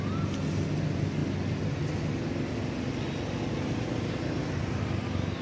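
Steady low drone of a running motor-vehicle engine.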